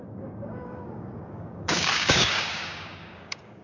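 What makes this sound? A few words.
rifle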